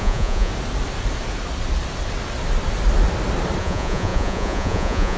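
Steady ocean ambience: a continuous wash of water noise, heaviest and deepest in the low end, swelling slightly without distinct breaking waves.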